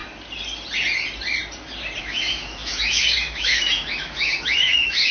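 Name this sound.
parrot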